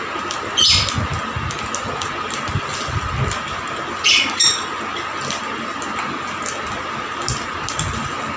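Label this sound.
lovebird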